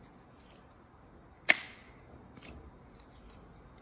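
A single sharp plastic click from the handheld Xiaomi Mi Vacuum Cleaner Mini being handled, with its motor off, followed by a few faint ticks.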